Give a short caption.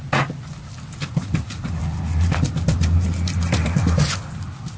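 Silicone spatula working flour and liquid into a dough in a glass mixing bowl: irregular soft knocks and scrapes against the glass.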